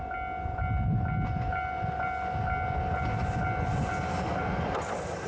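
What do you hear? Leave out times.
A level-crossing warning bell ringing in a steady, even pulse while a Moka Railway diesel railcar approaches on the single track.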